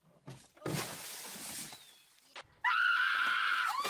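A bucketful of ice water splashing down onto a person about a second in. About three seconds in, a woman's long, loud, high-pitched scream.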